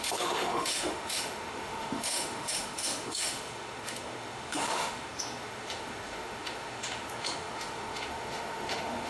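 Metal clinks and taps from a rusted brake caliper mounting bracket being worked loose from its mount by hand. The taps come a few a second at first, with one louder knock about four and a half seconds in, then fainter ticks.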